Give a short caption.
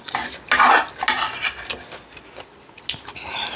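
Close-miked eating: cutlery clicking against dishes.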